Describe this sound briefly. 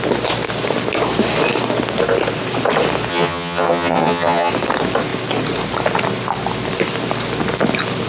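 Close-miked eating of soft cakes: chewing with wet mouth clicks and smacks, irregular and close together.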